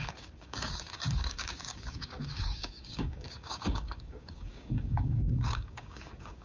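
Origami paper crinkling and crackling in the hands as a folded paper star chomper is pressed and worked, a string of sharp papery clicks with a few soft low handling bumps.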